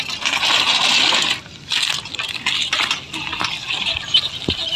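Bicycle rattling and clicking as it is lifted off the ground and wheeled over dirt, with a steady high hiss underneath.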